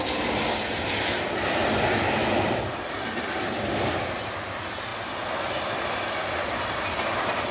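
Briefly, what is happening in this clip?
Express passenger train behind a WAP-7 electric locomotive running past close by at speed, its wheels rolling over the rail joints in a continuous rumble.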